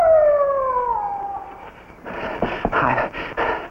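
Coyote howling: one long call that wavers at first, then slides steadily down in pitch. About two seconds in it is followed by a quick series of short sharp sounds, about five a second.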